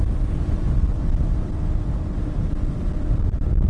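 Evinrude 250 two-stroke outboard running the bass boat at speed: a steady, loud, low rumble with a faint steady hum that fades near the end.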